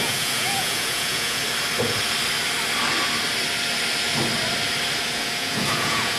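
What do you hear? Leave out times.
A Victorian Railways R class steam locomotive venting steam.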